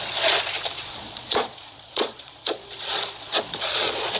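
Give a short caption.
Hands squeezing, pressing and pulling apart a thick brown slime, giving many irregular sticky crackles, pops and tearing snaps.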